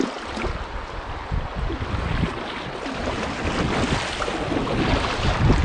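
A double-bladed kayak paddle dipping and splashing in river water with each stroke, with wind rumbling on the microphone that gets louder near the end.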